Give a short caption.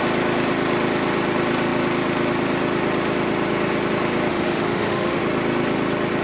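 Farm tractor engine running steadily, in cut-together shots.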